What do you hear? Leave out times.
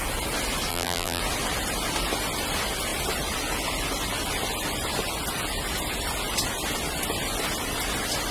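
Steady rain falling, with a few sharper drip ticks now and then.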